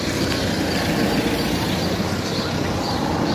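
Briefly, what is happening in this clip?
Outdoor park ambience: a steady low rumble of distant road traffic with faint bird chirps repeating over it.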